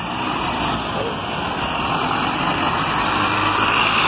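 Mercedes-Benz diesel city bus with a Caio body running as it drives up and draws alongside, a steady low engine note over road noise that grows slightly louder as it nears.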